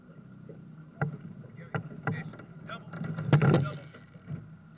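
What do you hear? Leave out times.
A boat motor runs with a steady low hum under a series of sharp knocks on the aluminium fishing boat.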